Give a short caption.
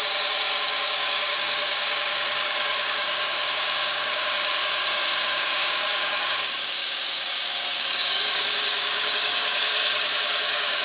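Belt grinder running with a steel bar pressed against the belt, a steady grinding hiss with a machine whine underneath.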